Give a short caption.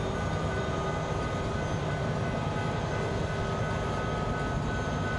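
EMD SD59MX diesel freight locomotives running steadily, with two steady high tones held above the engine sound.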